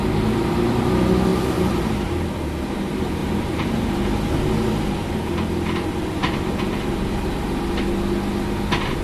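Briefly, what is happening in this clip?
Mercedes-Benz Citaro facelift LE city bus engine idling steadily while the bus stands, with scattered sharp clicks over the hum.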